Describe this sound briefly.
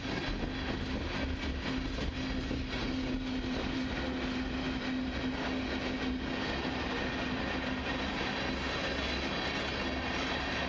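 Freight train of tank cars and covered hoppers rolling slowly past on steel wheels, with a continuous rumble and clacking over the rail.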